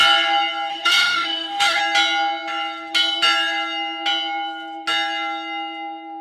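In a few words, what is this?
church bell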